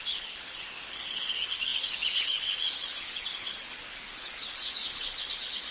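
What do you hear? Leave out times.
Small birds chirping and calling, with short rising and falling notes and a quick trill, over a faint steady hiss.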